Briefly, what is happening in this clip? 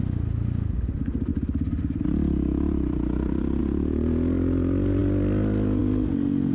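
Single-cylinder four-stroke enduro dirt bike engine under way, its revs climbing and dropping again and again with throttle and gear changes.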